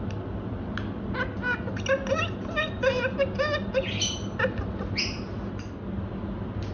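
Budgerigar chattering in a quick run of short warbled syllables and chirps with its head inside a stainless-steel water bottle, with a few sharp clicks mixed in.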